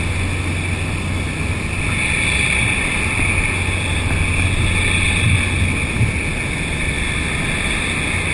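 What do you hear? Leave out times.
Steady wind rumble and hiss on the camera microphone over open water.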